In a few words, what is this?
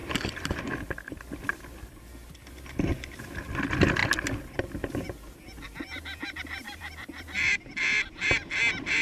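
goose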